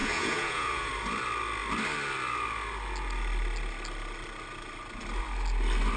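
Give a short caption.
Dirt bike engine revving up and dropping back again and again as the throttle is worked and the gears are changed while riding a trail.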